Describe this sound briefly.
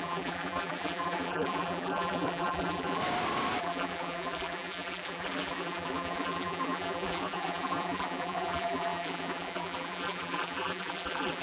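Ocean surf breaking and washing over the shallows: a steady rush of foaming water that swells louder several times as waves come in.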